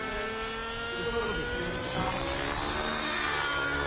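Nitro RC helicopter flying fast forward passes, its engine and rotor whine dropping in pitch near the start, holding steady, then rising again near the end as it comes round.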